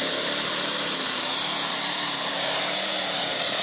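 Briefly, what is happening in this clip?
Limited Pro Stock pulling tractor's turbocharged diesel engine under full load on a pull.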